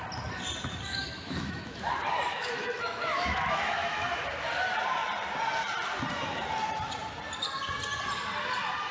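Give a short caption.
A basketball bouncing on a hardwood gym floor during live play, with repeated sharp impacts, among unintelligible shouts and calls from players and spectators that echo around the gym.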